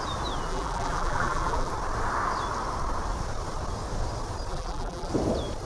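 Outdoor nest-camera ambience: a few short, thin chirps sliding downward in pitch from a small bird, over a steady rustle and a low wind rumble on the microphone. A low rumble sets in near the end.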